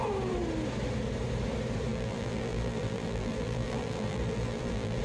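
Steady low hum and hiss of room background noise, with one short high sound sliding down in pitch during the first second.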